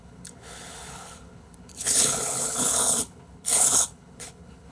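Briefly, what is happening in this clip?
A person slurping noodles loudly from a bowl held at the mouth.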